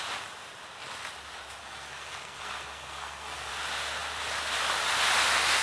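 Dry autumn leaves rustling as a dog burrows and thrashes through a leaf pile, quieter about half a second in and building louder toward the end as it charges out.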